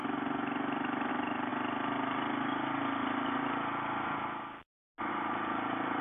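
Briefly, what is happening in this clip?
Motorcycle cruising on the highway: its engine runs steadily under wind and road noise.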